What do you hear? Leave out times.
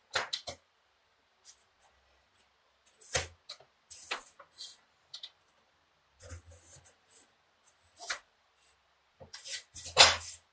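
Aluminum angle strips and a metal speed square being handled on a wooden bench: scattered clicks and knocks with short scraping slides.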